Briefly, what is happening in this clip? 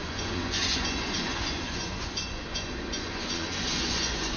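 Freight train of tank cars rolling past at close range: a steady rumble of steel wheels on the rails, with scattered clicks and clanks from the cars.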